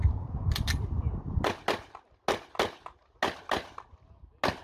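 Pistol shots fired in quick pairs (double taps), about ten in all, roughly one pair a second, as the shooter engages the stage's targets. A low rumble sits under the first pair.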